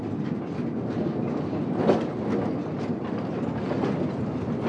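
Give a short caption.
Small mine locomotive hauling ore cars along a narrow-gauge track, with a steady rumble of rolling wheels and irregular metal clanks and rattles from the wagons.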